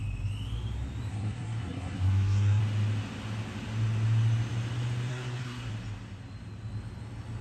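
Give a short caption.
Supercharged LS V8 in a Chevelle running on a chassis dyno, its note swelling and easing several times.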